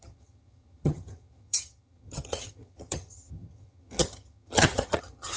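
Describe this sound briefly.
Handling and opening a cardboard figure box.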